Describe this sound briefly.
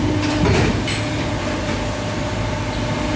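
Plastic injection moulding machine running with a steady hydraulic drone.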